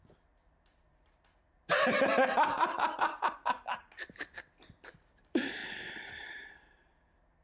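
A man laughing hard. The first burst comes about two seconds in and breaks into shorter and shorter 'ha' pulses, then a last breathy laugh trails away.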